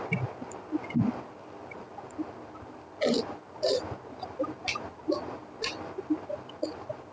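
Close-up eating sounds of a mouthful of egg fried rice being chewed: wet mouth clicks and smacks, with two louder sharp smacks about three seconds in and a string of softer clicks after them.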